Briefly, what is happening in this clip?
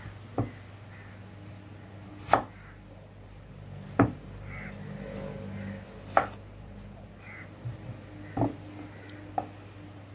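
Kitchen knife slicing an onion on a wooden chopping board.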